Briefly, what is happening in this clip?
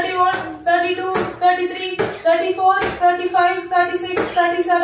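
A woman's voice counting out exercise repetitions aloud in a steady, even rhythm, with a few sharp clicks among the words.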